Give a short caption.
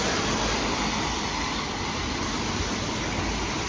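Cars passing on a wet road, their tyres hissing over a steady background hiss. Three passes swell up and fade away.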